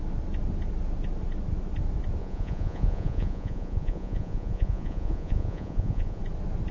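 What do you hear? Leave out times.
Low engine and cabin rumble of a car idling at a standstill.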